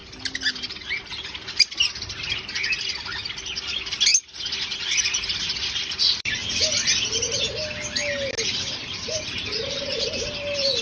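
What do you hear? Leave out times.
A roomful of caged lovebirds and other small cage birds chirping, many high calls overlapping without a break.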